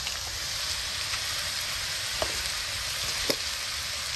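Ginger-garlic paste frying in hot oil in a nonstick wok, a steady sizzle, with two small knocks past the middle as tomato pieces drop into the pan.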